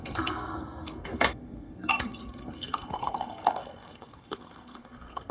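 A glass beer bottle is opened with a click and a short hiss of escaping gas. Beer is then poured from the bottle into a glass, splashing and foaming, the pitch of the pour rising as the glass fills.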